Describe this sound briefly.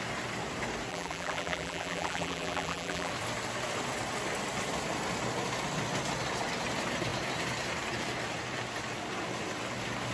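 Three-rail tinplate electric toy trains running around the track: a steady rolling rattle of metal wheels on the rails with the hum of their motors, rising and falling a little as the trains pass.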